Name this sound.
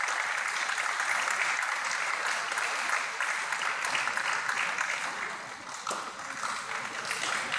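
audience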